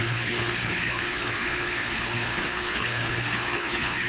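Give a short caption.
Stainless steel meat bowl cutter running: a steady motor hum with the whir of its high-speed chopping blades and turning bowl, as it chops meat into a fine paste.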